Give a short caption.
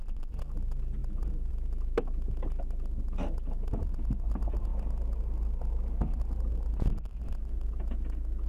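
Loud low road and wind rumble inside a car moving at highway speed, with several sharp knocks.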